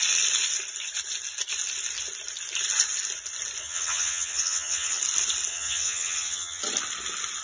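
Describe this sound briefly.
Hot oil sizzling steadily as breaded fish pieces fry in a nonstick pan, with a few sharp clicks of metal tongs turning them.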